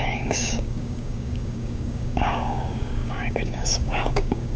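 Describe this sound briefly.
Soft whispering close to the microphone in short unvoiced phrases.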